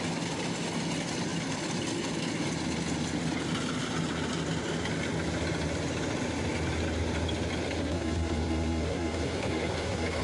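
Kubota DC-93 rice combine harvester's diesel engine and threshing machinery running steadily as it drives on its tracks and cuts rice. A deep hum grows stronger about a third of the way in and again past the middle as the machine comes close.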